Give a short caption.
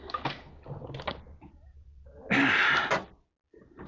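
Light knocks and rattles of cables and equipment being handled while a power cable is fished through behind a crowded computer rack.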